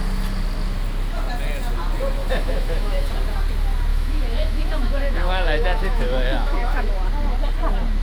烏來區烏來里, New Taipei, Taiwan - At the bus station
At the bus station, Ready to take the bus